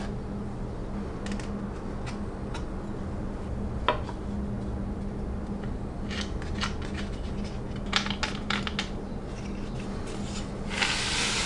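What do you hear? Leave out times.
Plywood jig parts being handled: the wooden arm and fence slid and rubbed against each other in a few bursts of scraping, with scattered clicks and light knocks as parts are set down and knobs fitted. A low steady hum runs underneath.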